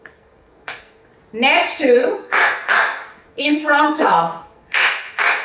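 Two pairs of sharp hand claps, the claps in each pair about half a second apart, each pair following a few short spoken words in a rhythmic drill.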